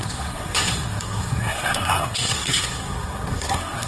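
Roller hockey stick play: a few sharp clacks of sticks hitting the puck, the loudest two close together past the middle, with a player's shout between them.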